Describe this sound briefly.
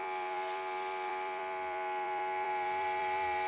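The built-in compressor of a Worx WX742 Maker X 20V cordless airbrush runs with a steady high whine while it sprays paint.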